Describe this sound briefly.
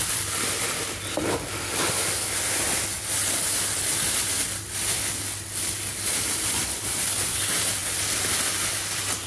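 Dry, granular tarhana poured from a plastic bag into a plastic storage container: a steady rustling hiss of grains sliding and pattering, with the bag crinkling and a few short breaks.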